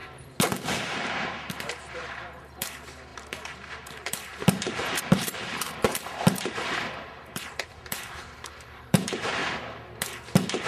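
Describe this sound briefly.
Steady gunfire on an outdoor shooting range.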